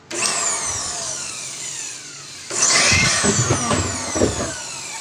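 INGCO AB4018 400 W electric air blower switched on, its motor whining up sharply in pitch and then sliding down; about two and a half seconds in it is triggered again, louder.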